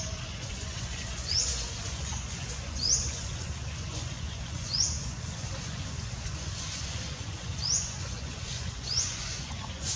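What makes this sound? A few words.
bird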